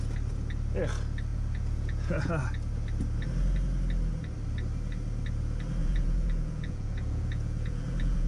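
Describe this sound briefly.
Motorhome engine running, heard from inside the cab, swelling in several brief surges as the vehicle is eased slowly into a tight parking spot. A faint, steady ticking runs along with it.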